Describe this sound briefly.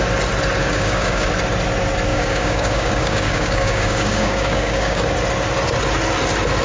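A Shaw's jird rustling in wood-shaving bedding and nibbling, heard as faint crackly ticks in short runs, over a steady low hum.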